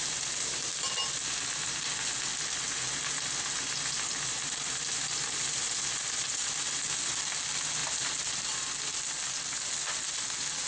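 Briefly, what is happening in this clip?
Sliced Japanese long onion sizzling in hot oil in a frying pan, stirred with chopsticks.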